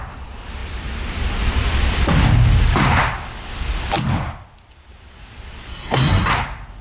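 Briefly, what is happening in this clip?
CZ P10 pistol firing at an indoor range: about a dozen sharp shots at irregular intervals, each ringing briefly off the walls, with a rushing hiss between some of them.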